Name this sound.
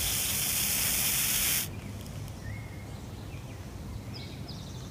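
snake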